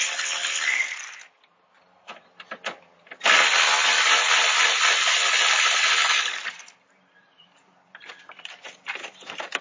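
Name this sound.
electric ratchet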